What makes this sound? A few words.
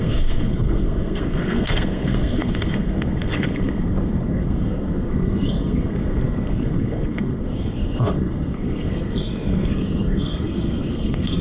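insects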